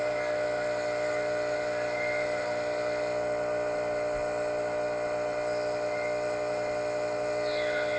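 Vevor electric diesel transfer pump running steadily as it pumps diesel from a drum into a tractor's fuel tank, a constant motor hum with no change in pitch. It pumps at about 10 gallons a minute.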